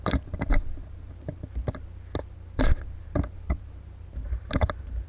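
Scattered sharp clicks of a computer keyboard and mouse, irregularly spaced, the loudest about three seconds in, over a low steady hum.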